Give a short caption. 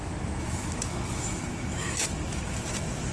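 Steady low rumble of outdoor background noise, with a few faint clicks and brushes.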